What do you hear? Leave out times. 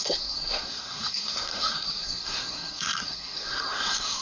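A cast with a spincast fishing reel.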